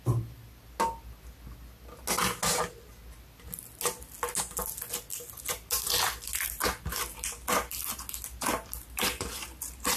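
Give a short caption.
Slime being squeezed and poked by hand, making irregular sticky clicks, pops and crackles.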